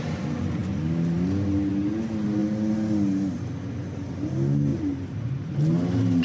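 A motor vehicle's engine running, its pitch rising and falling in several long swells.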